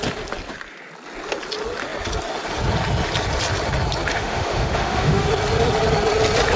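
Sur-Ron electric dirt bike's motor whining steadily as it rides a rough dirt trail, rising a little in pitch midway, with tyres clattering over sticks and stones. From about two and a half seconds in, wind buffets the microphone heavily, and near the end the sound cuts abruptly to a quieter, more distant whine.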